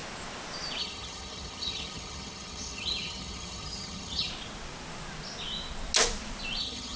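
A compound bow shot released once, a sharp snap about six seconds in, as an arrow is loosed at a 3D target.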